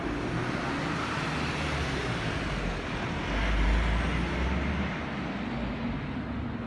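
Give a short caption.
Road traffic noise.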